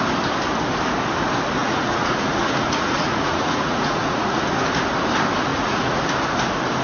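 Torrential rain pouring down onto a concrete courtyard: a dense, steady hiss of falling and splashing drops, with scattered sharper drop hits.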